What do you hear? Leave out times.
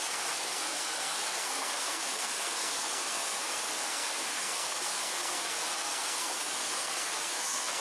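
Shallow stream water running and splashing over stones and around bare feet, a steady rush heard close to the surface.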